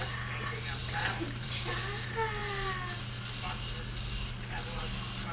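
Battery-powered spinning toothbrush running with a steady low hum while brushing a toddler's teeth, with faint voices underneath.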